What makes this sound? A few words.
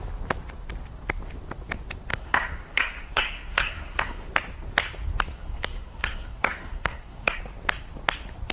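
clicks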